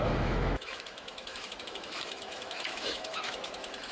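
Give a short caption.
Steady rushing wind and road noise on the microphone while moving along a street.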